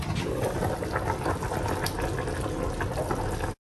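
Chicken soup boiling in a covered stainless-steel pot: a faint, steady bubbling with small pops, which cuts off suddenly near the end.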